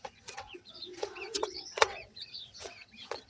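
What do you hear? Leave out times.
A francolin hen clucking low now and then while her chicks peep in small high chirps, among scattered sharp clicks.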